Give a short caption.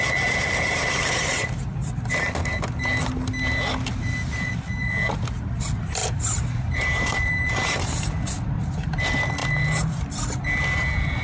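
Electric motor and drivetrain of a Traxxas TRX-4M mini crawler fitted with underdrive gears, whining at one steady high pitch as it crawls over rocks. The whine starts and stops with the throttle.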